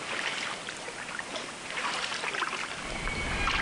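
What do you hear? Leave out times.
A person wading through shallow swamp water: footsteps splashing and sloshing a few times.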